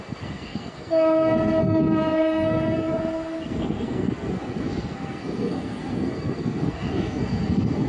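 Mumbai suburban EMU local train running with a low rumble. About a second in, a train horn sounds one steady blast lasting about two and a half seconds.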